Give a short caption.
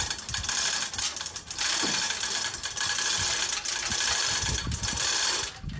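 Hand chain hoist being hauled to lift a car engine: the chain rattles through the hoist and the pawl clicks in two long spells of pulling.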